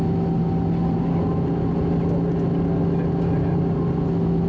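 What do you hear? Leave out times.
Airbus A320 cabin noise on final approach, heard from a window seat over the wing: a steady rumble of the engines and rushing air, with a constant low hum and a couple of fainter, higher steady tones.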